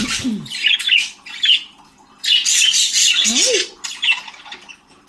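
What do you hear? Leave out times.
Pet budgerigars chattering and squawking in repeated bursts of high-pitched sound, with short gaps between.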